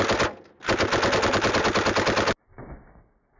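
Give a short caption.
DPM light machine gun (7.62×54R) firing full auto.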